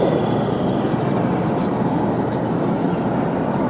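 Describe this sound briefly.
Outdoor nature ambience: scattered short bird chirps and calls over a steady soft background hiss.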